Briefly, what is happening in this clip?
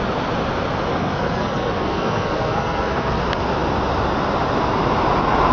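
Steady rush of river water pouring over a weir and churning into white water below.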